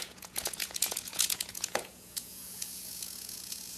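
Foil pouch of a self-inflating heart balloon crinkling as it is handled, many quick crackles over the first two seconds. From about two and a half seconds in, a steady hiss as the pouch fills with gas.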